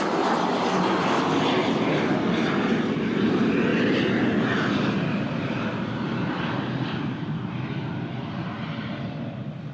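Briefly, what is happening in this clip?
Cessna Citation CJ3 business jet's twin Williams FJ44 turbofans at takeoff power.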